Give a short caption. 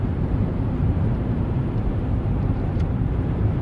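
Steady low vehicle rumble with an even hiss above it, unchanging throughout.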